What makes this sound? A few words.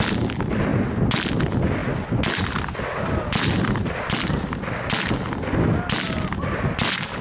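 rifle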